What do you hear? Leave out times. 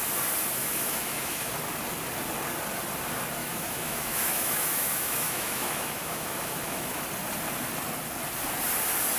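Steady hiss and whir of a running shrink-sleeve labelling line as empty PET bottles pass through.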